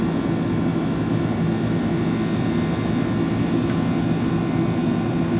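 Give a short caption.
Cabin noise of a Boeing 767-400ER climbing after takeoff, heard inside the cabin beside the wing.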